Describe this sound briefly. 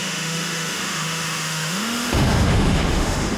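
A pulling tractor's engine runs hard with a steady drone, its pitch rising slightly.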